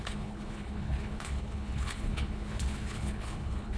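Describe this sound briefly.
Scissors snipping and plastic packaging crinkling as a parcel is cut open: a few scattered sharp clicks at irregular intervals over a steady low hum.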